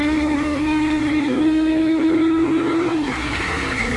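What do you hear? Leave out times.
Onboard sound of a Suzuki GSX-R750 SRAD's inline-four engine at speed.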